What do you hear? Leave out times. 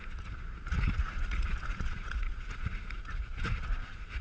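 Mountain bike descending a rough trail, heard from an on-board camera: wind buffeting the microphone, with thumps and rattles as the bike jolts over bumps.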